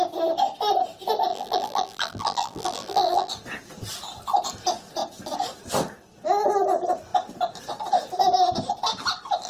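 A baby laughing in long runs of high-pitched giggles, with a brief break about two thirds of the way through before the laughing picks up again.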